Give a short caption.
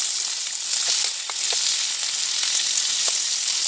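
Bacon sizzling in fat in an electric skillet, a steady crackling hiss.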